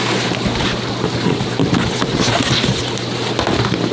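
Cardboard shipping box being opened by hand, its flaps pulled back: irregular knocks, scrapes and crackles of handled cardboard.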